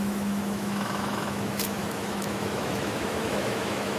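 Steady hiss with a low, even hum beneath it, broken by two short clicks a little over half a second apart near the middle.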